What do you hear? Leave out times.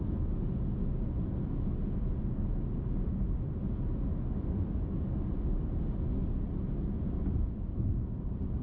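Car driving at highway speed: a steady, even low rumble of tyres on the road and the engine.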